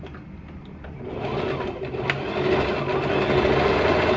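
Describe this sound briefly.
Electric sewing machine stitching pinned fabric layers in three runs.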